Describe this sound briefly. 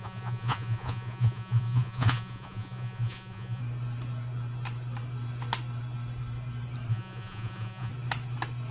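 Sharp plastic clicks and snaps, about a dozen spread irregularly, as a laptop's bottom cover is pried off its clips, over a steady low hum.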